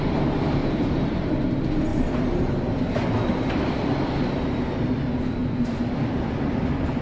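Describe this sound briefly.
Steady loud rumble of storm wind and heavy seas against an oil tanker, with a low steady hum underneath.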